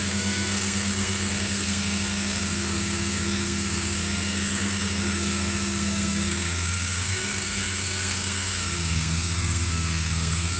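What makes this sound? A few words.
rotary tool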